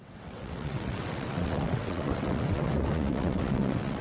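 A herd of cattle moving at a trot through a wooden chute, many hooves thudding on wet ground in a jumbled, rumbling patter. It fades in over the first second.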